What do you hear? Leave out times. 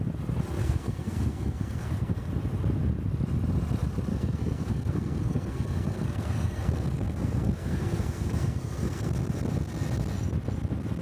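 Honda Cub 125's single-cylinder engine and exhaust running steadily under way, a continuous low rumble.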